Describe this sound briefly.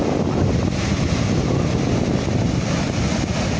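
Rough sea: Atlantic waves breaking and washing white over shore rocks, with strong wind buffeting the microphone. The noise is steady throughout.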